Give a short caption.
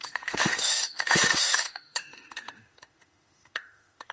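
Chainsaw recoil starter pulled several times in quick strokes, cranking the two-stroke engine without it firing, while it is checked for spark. No spark comes: the ignition coil is faulty.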